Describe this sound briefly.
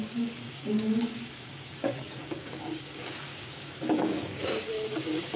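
Spiced chickpeas, potato and tomato sizzling in a frying pan while a spatula stirs and scrapes them through the pan.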